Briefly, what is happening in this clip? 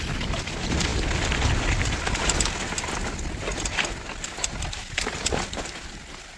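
Mountain bike riding fast downhill on a rough dirt singletrack.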